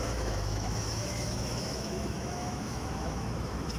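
Steady low rumble of vehicle noise from road traffic, a little stronger in the first half and easing slightly toward the end.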